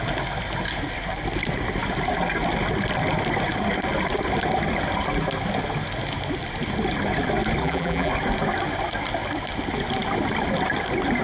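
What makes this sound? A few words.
scuba bubbles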